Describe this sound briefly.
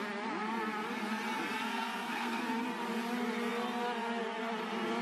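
Several classic 50cc two-stroke motocross bikes racing, their high-pitched engines buzzing and revving up and down over one another.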